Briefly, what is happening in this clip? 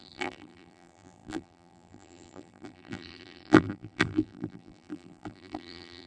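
Plastic push-pin retaining clips being pried out of a radiator shroud with small hand tools: a scatter of sharp clicks, taps and knocks.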